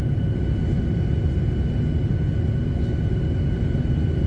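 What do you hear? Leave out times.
Cabin noise of a Boeing 737-800 climbing after takeoff, heard inside the cabin beside the wing: a steady low roar from its CFM56 turbofan engines at climb power, with a few faint steady high tones above it.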